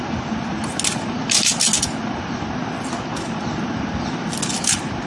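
Light clicks of green plastic tube beads knocking together on a plate as they are picked through and threaded, with the loudest little cluster of clicks about one and a half seconds in, over a steady hiss.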